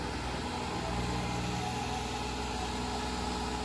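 Massey Ferguson 7250 DI tractor's diesel engine running steadily at an even pitch as it pulls a trolley loaded with soil through loose earth, where it has got stuck.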